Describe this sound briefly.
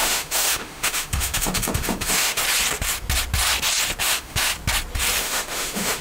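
Paintbrush brushing paint onto a wooden table rail.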